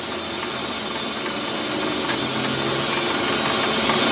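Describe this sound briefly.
Metal lathe turning a steel shaft sleeve with a carbide-insert cutting tool: a steady high-pitched whine over a low running hum.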